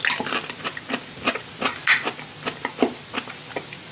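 A person chewing a first bite of raw aloe vera close to the microphone: irregular wet mouth smacks and clicks, with one louder smack about two seconds in.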